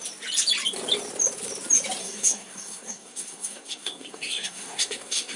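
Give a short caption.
Budgerigars and a cockatiel fluttering their wings as they perch and shift on hands and corn cobs, with many short sharp clicks and a few brief high chirps.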